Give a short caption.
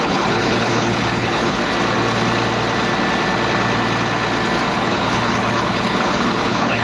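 Large diesel engine idling steadily.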